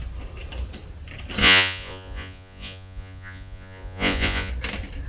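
Plastic parts of an X-Shot Longshot foam dart blaster being handled and fitted into the opened shell: a single sharp clack about one and a half seconds in, then a short run of quick clicks and taps near the end.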